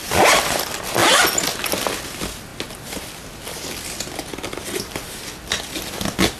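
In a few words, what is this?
zipper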